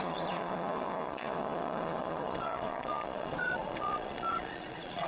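Mobile phone keypad beeping as a number is keyed in: five short beeps at slightly different pitches, starting about two and a half seconds in. Under them the steady hum of a car engine fades away.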